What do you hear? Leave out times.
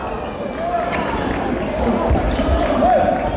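Sports-hall sound during badminton play: sneakers squeaking on the court floor in short, sharp squeals, frequent sharp taps of rackets hitting shuttlecocks, and a steady murmur of voices echoing in the hall.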